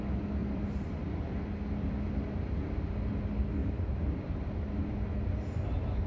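Inside the cabin of an MTR M-Train running through a tunnel: a steady low rumble with a constant hum.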